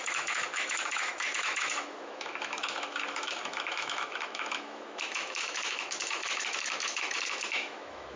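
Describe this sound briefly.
Fast typing on a mechanical keyboard with Zorro Black linear switches (a Cherry MX clone).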